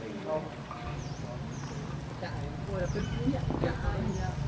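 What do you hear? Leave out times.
Voices of people talking in the background.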